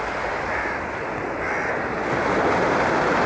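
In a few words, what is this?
sea waves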